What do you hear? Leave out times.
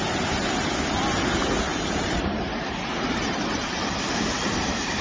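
Rough sea surf: heavy swell waves breaking and washing in continuously, with wind buffeting the microphone.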